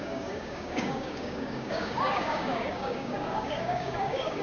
Rue de la République, Saint-Denis, France - Outside Histoire dOr Jeweller
This recording is one of a series of recording, mapping the changing soundscape around St Denis (Recorded with the on-board microphones of a Tascam DR-40).